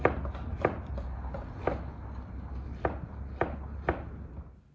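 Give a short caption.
Kebabs sizzling over a charcoal grill with a steady hiss and light crackles.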